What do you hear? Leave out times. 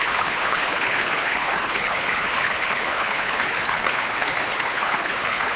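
Concert-hall audience applauding, starting all at once and holding steady.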